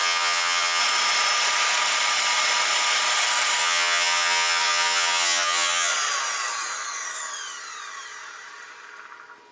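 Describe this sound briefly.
Brushed vacuum cleaner motor, fitted with homemade ceramic ball bearings greased with graphite, running off a bench power supply at 80 volts.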